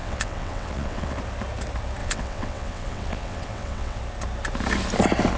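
A few sharp clicks as the Land Rover LR2's start button is pressed, over a steady low rumble. The engine does not crank: the car has a no-start, no-crank fault that the technician traces to a high-speed CAN bus pulled close to zero volts.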